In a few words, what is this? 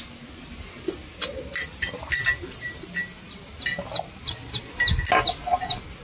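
bird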